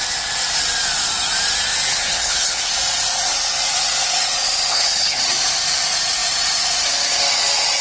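Makita 18V cordless portable band saw running steadily as its blade cuts into a square steel tube, a continuous hiss and whine that grows a little brighter about halfway through.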